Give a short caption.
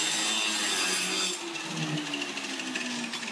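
Electric undercut (jamb) saw running, its spinning blade cutting through the bottom of a wooden door jamb with a loud, steady high whine.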